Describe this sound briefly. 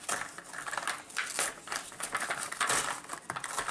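Cardboard and hard plastic packaging of a Mighty Beanz pack being worked open by hand: irregular rustling, scraping and sharp plastic clicks.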